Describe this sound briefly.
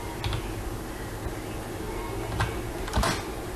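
Computer keyboard keystrokes as a file name is typed: a handful of scattered, irregular key clicks.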